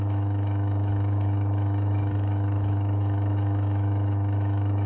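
Washing machine wash motor, a capacitor-run single-phase motor, running steadily under power, a loud, even, deep electrical hum with no change in speed.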